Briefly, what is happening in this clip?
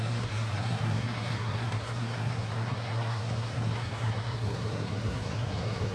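Supercharged V8 of a Lamborghini-bodied drag car idling steadily.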